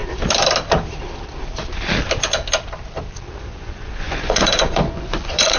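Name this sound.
ratchet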